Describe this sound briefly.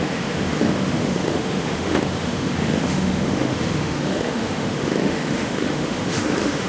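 Nursing mother cat purring softly, a low purr that swells and fades in an even rhythm with her breathing.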